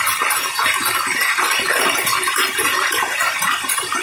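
Chicken wings and a drumstick deep-frying in hot oil in a covered pan: a steady sizzle full of small crackles and pops from the spattering skin.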